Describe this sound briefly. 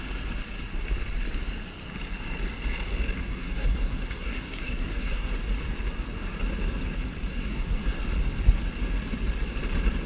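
Sled runners sliding and scraping over packed snow, picked up by a camera riding on the sled, with wind on the microphone: a steady rushing noise over a low rumble.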